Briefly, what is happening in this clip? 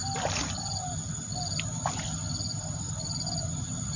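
Outdoor insect chorus.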